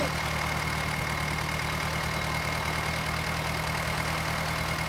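Tractor engine idling steadily, a low even chugging hum.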